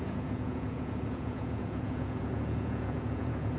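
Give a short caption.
Inside a 2012 Gillig Advantage transit bus under way.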